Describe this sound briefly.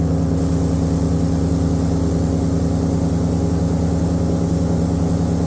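Airboat's engine and big air propeller running loud and steady while underway.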